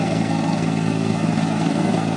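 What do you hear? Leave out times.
Rescue helicopter running on the ground with its turbines and rotor turning.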